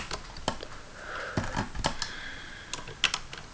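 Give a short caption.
Computer keyboard keys being pressed in an irregular run of short clicks, as Blender keyboard shortcuts are worked.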